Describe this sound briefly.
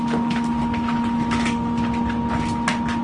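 Grease gun being worked on the universal joint's grease fitting of a MerCruiser sterndrive.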